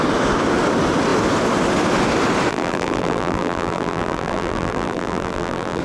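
Sea surf breaking and washing over rocks, a steady rushing that swells about half a second in and slowly eases, with some wind buffeting the microphone.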